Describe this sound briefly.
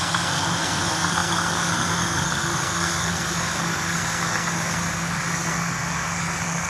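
Crawler bulldozer's diesel engine running steadily while it pushes earth.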